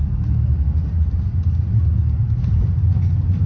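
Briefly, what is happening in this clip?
Inside the cabin of a 2016 Blue Bird Vision school bus under way.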